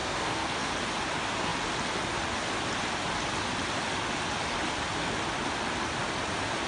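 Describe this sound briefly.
Fast-flowing mountain river rushing over rocks: a steady, unbroken roar of water.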